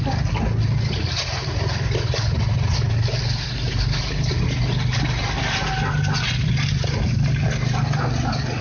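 Goats munching chopped dwarf elephant grass (odot) at a feed trough: irregular crunching and leaf rustling as they pull and chew the stalks, over a steady low hum.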